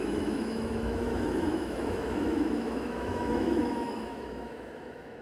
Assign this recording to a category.
Sound effects > Vehicles